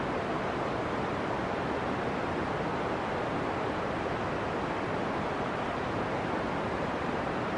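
Steam and gas venting from the Pisciarelli fumarole: a steady, even rush of noise that does not change.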